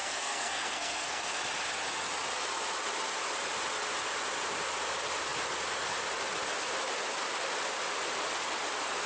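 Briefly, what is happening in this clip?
Heavy, steady rain falling, with a heavy truck's diesel engine working under load as it climbs past.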